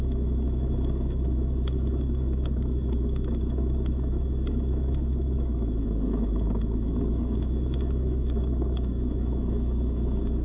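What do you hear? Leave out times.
ATV engine running steadily while riding a bumpy dirt track, with wind and road noise and scattered small knocks.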